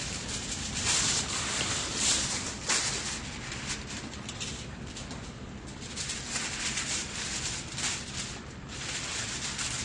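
Aluminium foil crinkling and rustling as a sheet is pulled off the roll and handled, in irregular bursts, with one sharp click about two and a half seconds in.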